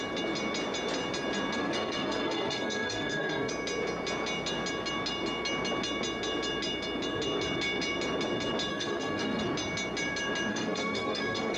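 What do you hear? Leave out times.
CSX double-stack container train rolling past at close range: a steady rumble and rattle of steel wheels on the rail.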